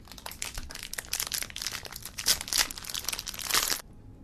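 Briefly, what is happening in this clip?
Two plastic snack wrappers being torn open and crinkled by hand.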